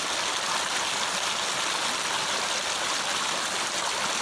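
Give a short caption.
Shallow rocky stream running over boulders and pebbles: a steady rush of water through small riffles between the rocks, even and unchanging throughout.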